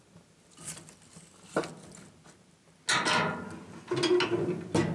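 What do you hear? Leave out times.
Knocks and clunks of firewood being loaded into a small wood stove, with its metal door clanking.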